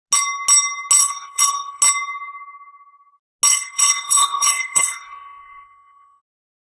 Sound effects > Objects / House appliances
knife-tapping-wine-glass
A metal knife tapping a wine glass. Recorded with Zoom H6 and SGH-6 Shotgun mic capsule.